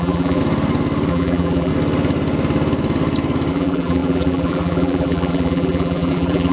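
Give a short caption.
Murray lawn tractor engine running steadily.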